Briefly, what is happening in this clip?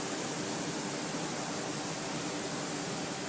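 Bottero Bimatech Core CNC glass-working machine running inside its enclosure while it works a glass piece: a steady hiss of coolant water spraying, with a steady hum under it.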